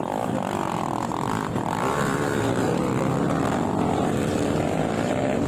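Several dirt bike engines running together, their pitch rising and falling as the riders work the throttle along a dirt trail.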